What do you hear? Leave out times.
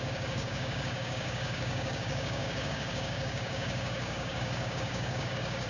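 Predator 670cc V-twin engine running steadily as it warms up, firing on both cylinders without surging or pulsing now that its electric fuel pump has a return line to the tank to ease pressure on the carburetor.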